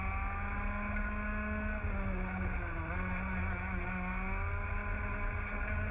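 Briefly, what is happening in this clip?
Racing kart's 125cc two-stroke TAG engine at full racing pace, heard onboard: the engine note climbs steadily down each straight.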